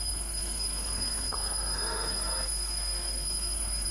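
Steady electrical hum and hiss of the recording chain, with a thin high-pitched whine, and a faint click about one and a half seconds in.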